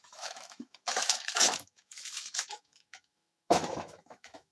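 Cardboard blaster box of football card packs being torn open, its flap ripping and the foil packs inside rustling and crinkling. A sudden louder clatter about three-quarters of the way through, as packs spill out onto the desk.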